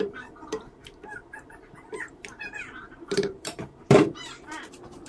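Wooden spatula stirring in a stainless steel pot of pork and broth, clicking and knocking against the pot. The loudest knock comes a little past three and a half seconds in.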